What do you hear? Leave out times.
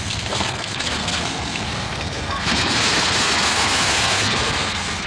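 Small surf washing on the beach: a steady hiss.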